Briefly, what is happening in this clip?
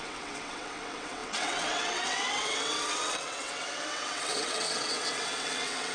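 GTD-350 helicopter turboshaft engine spinning up with a rising turbine whine.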